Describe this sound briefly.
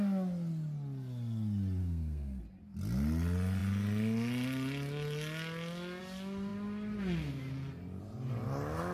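Toyota Camry engine revving hard.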